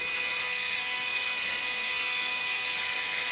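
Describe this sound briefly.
Hydraulic press running under load as its ram slowly squeezes a plastic bottle.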